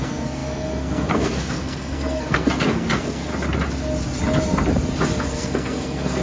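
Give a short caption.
Volvo hydraulic excavator running under load, its diesel engine droning steadily, with a high whine that comes and goes as the hydraulics work the boom. Repeated knocks and clanks sound as the bucket is worked over the earth embankment.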